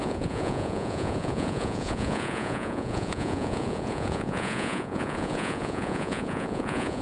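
Wind buffeting the microphone of a camera on a mountain bike descending at speed, over the rumble and crunch of knobbly tyres on a loose gravel trail. The gritty rattle grows briefly brighter about two and a half and four and a half seconds in.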